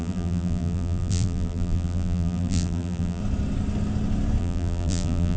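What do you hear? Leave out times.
TCV Karat city bus engine heard from inside the cabin, droning under way, its pitch rising and falling as the bus changes speed; the uploader calls it an extremely rough, faulty engine sound.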